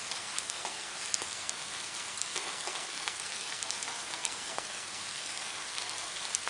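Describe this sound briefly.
Steady rain falling on a garden pond: an even hiss of drops hitting the water.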